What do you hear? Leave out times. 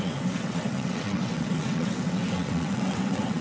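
Steady engine and road drone heard from inside the cabin of a Jeep Liberty driving slowly on a snow-covered road.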